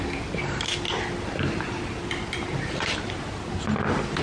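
Scattered soft clicks and taps of halved grapes being set down on a plastic plate, the loudest about four seconds in.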